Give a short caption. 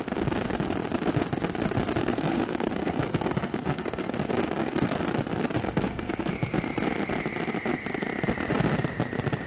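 Fireworks display: a dense, continuous barrage of bangs and crackling.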